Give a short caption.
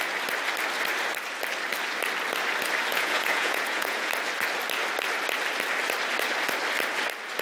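Concert hall audience applauding after a performance, a dense mass of clapping.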